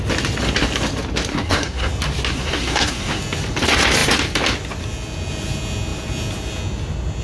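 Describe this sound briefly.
Kraft-paper envelopes rustling and crinkling as piston rings are slipped into them and the envelopes are handled, in irregular bursts with a few sharper crackles.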